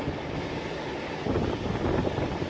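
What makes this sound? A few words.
machinery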